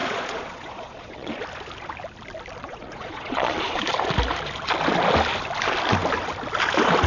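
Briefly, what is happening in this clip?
A person jumping into a lake.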